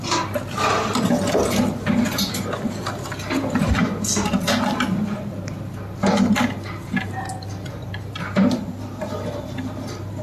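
Green-cheeked conure chicks in a wooden nest box: quiet scattered ticks and scratches from them shifting on the wood-shaving bedding, with a few short low calls every couple of seconds.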